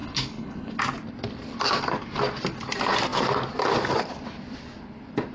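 Cardboard board-game box, lid and folding game board being handled and cleared away: a string of short scrapes, rustles and knocks of cardboard against a wooden tabletop.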